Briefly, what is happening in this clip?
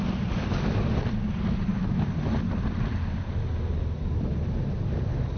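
Car driving with steady road and wind noise on the microphone over a low engine hum.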